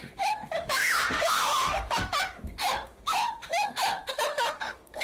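Children coughing harshly and shrieking with laughter, loud enough to overload the microphone, set off by a spoonful of dry ground cinnamon in the mouth.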